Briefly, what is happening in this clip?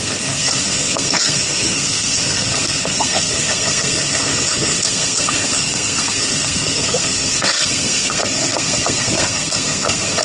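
Cleaver chopping leafy greens on a wooden board.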